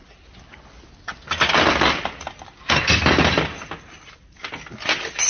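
Metal parts and tools clinking and clattering on a workbench in three short bursts: about one and a half seconds in, about two and a half seconds in, and near the end.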